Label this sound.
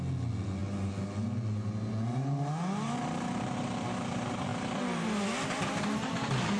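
race car engine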